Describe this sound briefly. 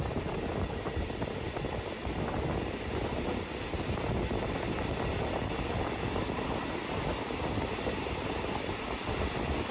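Passenger train running along the line, heard from on board the carriage.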